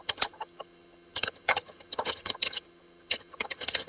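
Irregular small clicks and taps of a metal spoon against a ceramic coffee mug and a plastic container being handled, with one sharp tap about half a second in.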